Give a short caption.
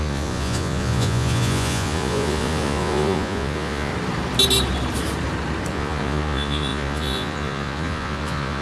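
Street traffic.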